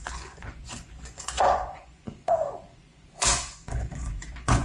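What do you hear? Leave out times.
Small neodymium magnet balls clicking and clacking as slabs of them are pressed and snapped together, with scraping, rustling slides as the block is pushed into shape.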